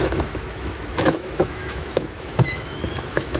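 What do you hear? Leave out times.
Cardboard parcel being handled and opened: irregular scrapes, knocks and rustling of the box and its flaps, over a steady low background rumble with a few short bird chirps.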